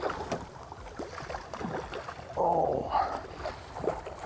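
A large northern pike thrashing and splashing at the surface beside the boat as it is brought to the net, with water sloshing and crackling in irregular bursts; the loudest splash comes about two and a half seconds in.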